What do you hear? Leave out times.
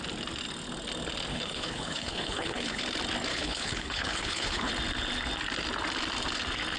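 Mountain bike riding on a rough forest track: a steady rolling noise with wind rumble on the microphone and many small clicks and rattles.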